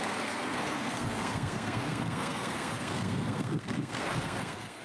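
Wind buffeting a phone's microphone over a steady rush of rain and floodwater, a dense rough noise that dips briefly a little before four seconds in.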